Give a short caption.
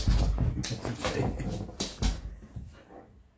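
A dog romping on a fabric sofa.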